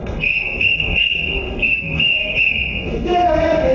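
A whistle blown in about six short blasts at one high pitch over some three seconds, followed near the end by voices.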